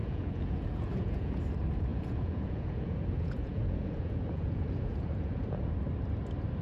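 Steady low rumble on open water: the drone of a large cargo ship's engines passing close by, mixed with wind on the microphone.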